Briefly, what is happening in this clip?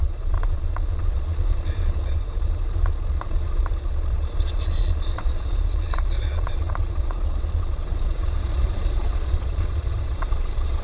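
Cessna 172's single piston engine and propeller running at low taxi power, a steady low drone as heard from inside the cockpit.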